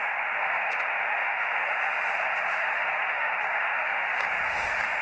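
Portable QRP HF transceiver's speaker giving a steady hiss of receiver static on an empty 20-metre frequency, 14.307 MHz, with no station coming through.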